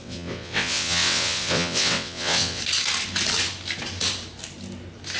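Cardboard shipping box being pulled and torn open by hand, without a cutter: a run of irregular scraping and tearing noises with a few sharp clicks.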